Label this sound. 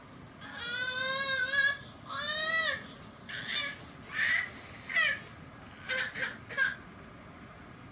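child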